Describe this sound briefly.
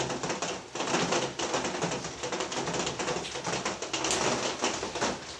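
Steady rain with a dense, irregular pattering of drops tapping on hard surfaces.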